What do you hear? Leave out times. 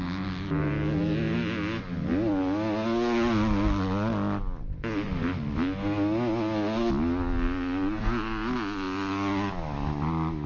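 Dirt bike engine revving hard, the pitch climbing and falling over and over with throttle and gear changes, with a few brief dips where it drops off.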